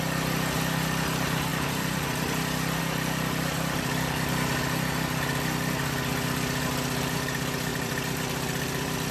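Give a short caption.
Briggs & Stratton 175cc single-cylinder OHV engine on a pressure washer running steadily with no load on the pump.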